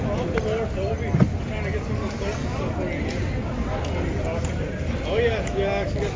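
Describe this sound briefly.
Indistinct voices of people talking nearby.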